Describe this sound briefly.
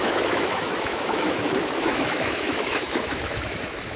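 Small sea waves washing and breaking onto a beach in a steady rush of water.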